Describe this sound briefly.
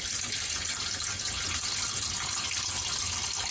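Melted beeswax and water running in a thin stream from the outlet tap of a stainless steel wax melter into a plastic bucket.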